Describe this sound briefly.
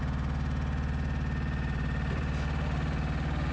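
DAF XF 480 truck's diesel engine running steadily, driving the hydraulics of its truck-mounted Kennis loader crane while the crane works. A few short knocks come from the crane and its stone clamp.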